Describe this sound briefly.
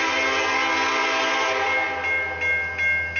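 Approaching diesel locomotive sounding its multi-chime air horn for a grade crossing: two long blasts, a shorter one.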